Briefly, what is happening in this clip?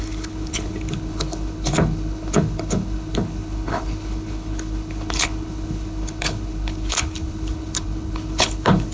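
Soft clay and slime being handled and pressed into a glass baking dish: scattered, irregular sticky clicks, crackles and taps, with a steady faint hum underneath.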